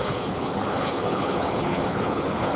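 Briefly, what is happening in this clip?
Boeing 777 airliner with GE90 turbofan engines passing low overhead on approach to land.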